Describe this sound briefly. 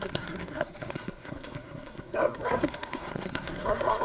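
An animal calling: short pitched cries.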